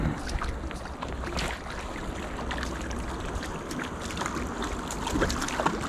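Rushing creek water and wind on the microphone, with scattered small splashes from a hooked trout thrashing at the surface.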